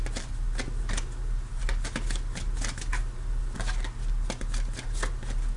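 A deck of tarot cards being shuffled by hand: a string of short, irregular flicks and riffles of card stock.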